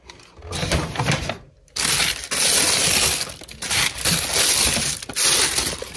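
Tissue paper crinkling and rustling as it is folded back inside a shoebox: short bursts at first, then near-continuous from about one and a half seconds in.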